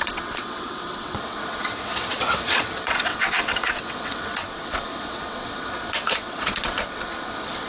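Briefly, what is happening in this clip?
Scattered clicks, taps and light rattles of small tools and metal parts being handled on a workbench.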